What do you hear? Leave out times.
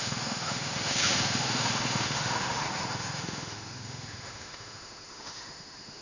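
Steady high insect chorus at two pitches.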